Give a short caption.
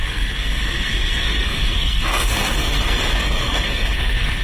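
Wind rushing over the microphone as a snowboard slides downhill, with a constant low rumble under the hiss of the board on the snow. The board's scraping swells in louder surges several times, as the edge digs in.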